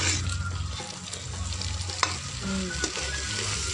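Chicken pieces sizzling and frying in curry paste in a pot while a metal ladle stirs them, with one sharp knock of the ladle about two seconds in.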